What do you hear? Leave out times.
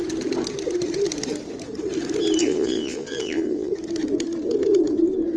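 A flock of old-breed Pakistani domestic pigeons cooing continuously, many birds overlapping in a low, rolling murmur.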